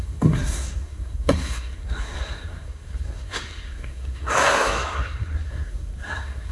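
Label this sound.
breathing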